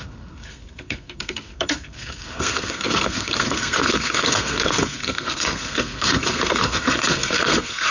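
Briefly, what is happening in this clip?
Paper US dollar bills being counted and flicked through by hand, a dense rustling and crinkling in two long stretches.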